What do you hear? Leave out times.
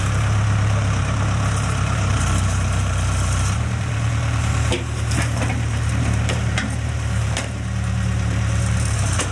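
Diesel engine of a Case 580 Construction King backhoe loader running steadily under load. Over it come repeated sharp cracks and crunches of splintering wood as the bucket tears out and rakes through the garage's timber roof framing.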